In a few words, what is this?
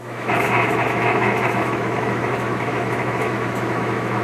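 exhaust fan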